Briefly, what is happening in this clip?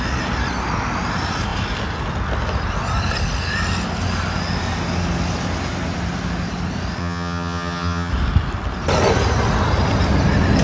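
Tamiya MB-01 1/10 electric radio-controlled Fiat Abarth touring car being driven: its electric motor whines and rises and falls with the throttle over tyre noise.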